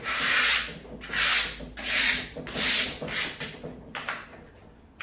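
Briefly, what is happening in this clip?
Hand sanding on a wooden drawer: a run of about six scraping back-and-forth strokes, with fainter strokes after them.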